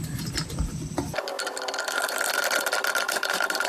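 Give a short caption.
Hand driver with a socket bit turning the bolts of a smoker lid's handle: a few scattered clicks and taps.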